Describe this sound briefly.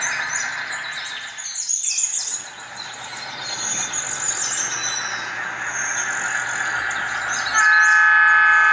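Diesel locomotive sound for a model Plymouth switcher.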